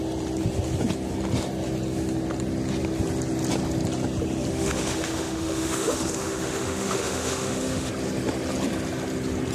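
A boat engine running steadily, giving a constant low drone, with scattered faint clicks over it.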